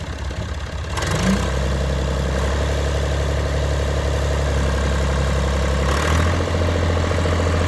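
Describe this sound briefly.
Ford 555 backhoe loader's diesel engine running, its revs rising and falling in steps as the loader arms are worked. A few sharp clunks come through it.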